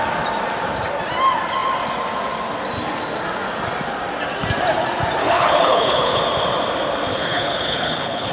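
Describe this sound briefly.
Volleyball court sounds between rallies: scattered sharp ball bounces and hits on the court floor, over players' voices calling and chatting.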